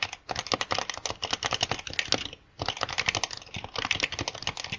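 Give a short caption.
Fast continuous typing on a PFU Happy Hacking Keyboard Professional 2.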